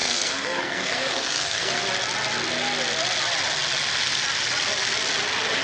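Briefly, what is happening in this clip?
Demolition derby cars' engines running in a steady din, with people in the crowd talking over it.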